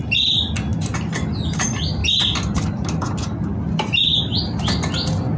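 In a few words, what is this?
great tit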